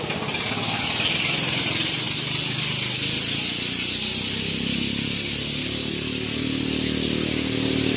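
Motor engine running steadily under a loud rushing hiss of wind or water; about halfway through, the engine's hum grows stronger.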